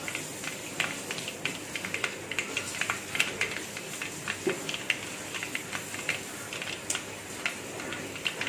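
Mustard seeds sizzling in hot sesame oil in a clay pot, giving faint, irregular little pops and crackles, several a second.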